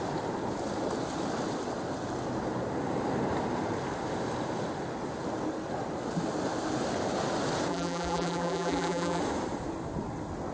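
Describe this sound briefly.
Ocean surf washing onto a sandy beach, a steady rushing wash that swells and eases, with wind buffeting the microphone.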